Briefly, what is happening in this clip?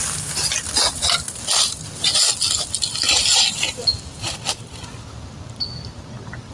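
Footsteps crunching through dry fallen leaves.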